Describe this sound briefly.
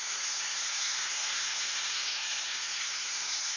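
Wet ground onion-tomato masala paste dropped into hot oil in a pan, sizzling hard as its water hits the oil. The sizzle starts suddenly and slowly dies down as the paste settles.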